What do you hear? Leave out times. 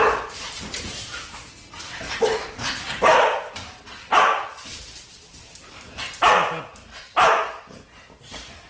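American bulldog barking at animals on a television screen.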